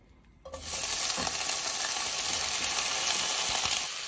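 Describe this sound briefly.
Chicken and sliced onions sizzling loudly and steadily in a frying pan.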